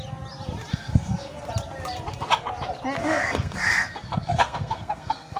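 Domestic hens and roosters clucking and squawking, several birds calling at once, with the loudest calls about two and a half and three and a half seconds in.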